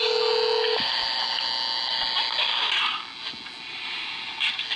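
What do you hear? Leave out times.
Telephone ringback tone of a call ringing out down a phone line, over line hiss with a few clicks.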